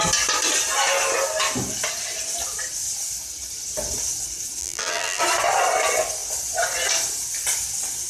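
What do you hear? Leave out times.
A metal spoon knocking, clinking and scraping against an aluminium pressure-cooker pot as boiled potatoes are scooped out into a blender jar, with a few heavier thuds. Underneath runs a steady high sizzle of bacon and sausage frying in their own fat.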